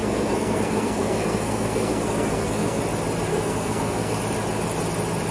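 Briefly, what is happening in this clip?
Alsthom diesel-electric locomotive's engine running under load as the train pulls out of the station.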